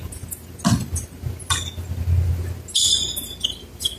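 Sounds of a basketball game in play: a sharp thump about a second in, a fainter knock shortly after, and a short high squeak near the three-second mark, over a steady low hum.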